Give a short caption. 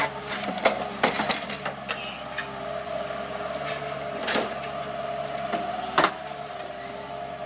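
Bracke C16 felling head working small trees on a forestry machine: a steady hum of the machine's engine and hydraulics, broken by sharp cracks and knocks of wood and metal several times.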